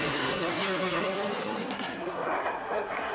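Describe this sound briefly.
Loud rushing noise of jet aircraft flying over at an air show, with a sweeping, phasing whoosh as they pass.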